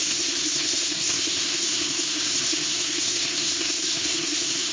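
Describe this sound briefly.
Gravity-feed compressed-air spray gun hissing steadily as it sprays matte black paint onto a motorcycle fork leg, over a steady low hum.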